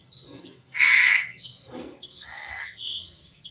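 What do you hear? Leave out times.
House crows cawing.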